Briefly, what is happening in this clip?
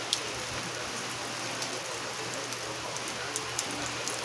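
Steady rain falling on leafy garden plants.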